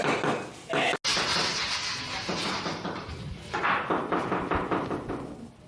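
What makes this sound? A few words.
mallet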